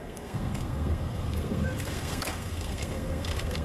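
Car engine and road rumble heard inside a patrol car's cabin as it drives, starting about half a second in, with a few light clicks along the way.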